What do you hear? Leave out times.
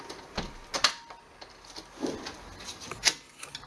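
A series of about six sharp clicks and knocks as a door's catch is worked and the door pushed open.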